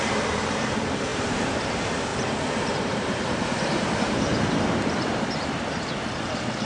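Steady outdoor street noise of a seafront road: the hum of traffic with wind on the microphone, swelling a little past halfway.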